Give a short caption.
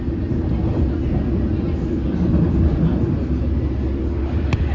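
London Underground District line train running at speed, heard from inside the carriage.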